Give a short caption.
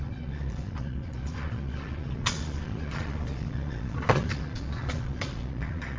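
Light clicks and knocks of metal tools and parts being handled.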